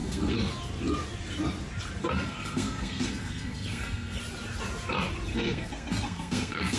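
A pig giving a run of short grunts and snuffles while it noses along a wet concrete floor, with louder single grunts about two, five and six and a half seconds in.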